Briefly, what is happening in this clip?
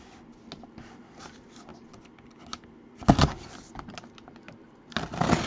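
Cardboard box being handled and opened by gloved hands.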